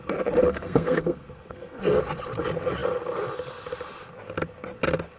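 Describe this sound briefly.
Underwater noise: a steady low hum under irregular knocks, clicks and gurgling bursts.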